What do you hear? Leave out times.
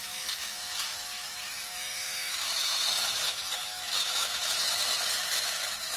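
Philips Norelco Multigroom 7000 face trimmer buzzing steadily as it cuts thick stubble, with louder stretches of cutting noise as the head is worked over the face.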